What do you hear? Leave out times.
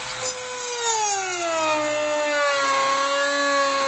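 Compact trim router cutting a groove in wood at a reduced depth so as not to strain the motor.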